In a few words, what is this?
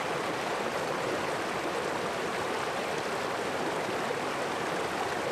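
stream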